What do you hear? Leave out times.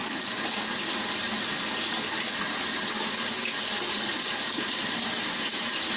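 Bathroom sink faucet running in a steady stream, the water splashing into a cupped hand and the basin while it runs waiting to warm up.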